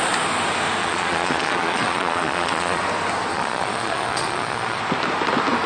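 Intermodal freight train rolling past the grade crossing as its last cars go by: a steady rush of wheels on the rails with scattered clicks.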